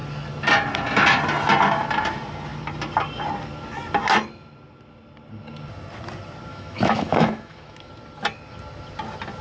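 Metal knocks and clatter as a finned Nokia RRH radio module is handled and seated in its sheet-metal mounting frame: a run of knocks at the start, a loud knock about four seconds in, and a quick pair of knocks around seven seconds. A steady low hum runs underneath.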